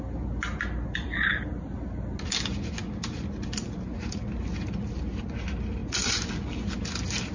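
A few light clicks and a short scrape of a metal spoon against the paratha and plate, then parchment paper crinkling and rustling as the paratha is rolled up in it by hand, loudest about five and a half seconds in. The sound cuts to silence shortly before the end.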